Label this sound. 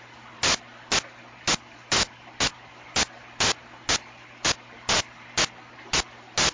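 clicks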